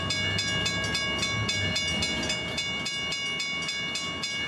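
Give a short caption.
Diesel switching locomotives running along the track, mixed with passing street traffic.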